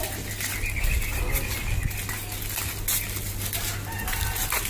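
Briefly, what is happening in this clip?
Rooster crowing several times, each crow a drawn-out call that rises and falls, with footsteps and a low steady hum underneath.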